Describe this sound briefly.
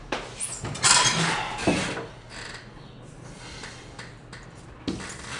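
Handling noises at a desk.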